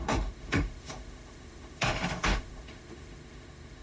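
Hard plastic clacks and knocks as a Stamparatus stamp-positioning tool is handled and set aside on the desk: three light clicks in the first second, then two loud knocks about half a second apart near the middle.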